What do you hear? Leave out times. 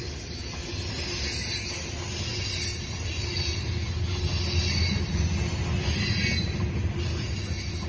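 Freight train of CSX open-top hopper cars rolling past.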